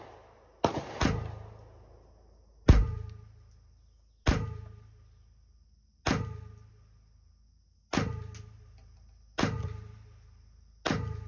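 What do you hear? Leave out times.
Ruger 10/22 .22 LR semi-automatic target rifle firing a string of about eleven shots. The first few come quickly.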